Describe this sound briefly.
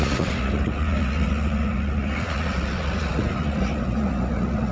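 Truck engine and road noise heard from inside the cab while driving: a steady low rumble with a droning hum that comes and goes several times as the engine speed changes.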